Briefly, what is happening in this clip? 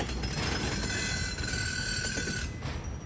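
Tank car's steel wheels rolling slowly along the rail.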